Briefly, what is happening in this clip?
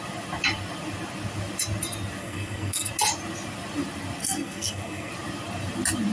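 Sliced garlic frying in a pan and being stirred with a wooden spatula: scattered clicks and knocks of the spatula against the pan over a steady low hiss.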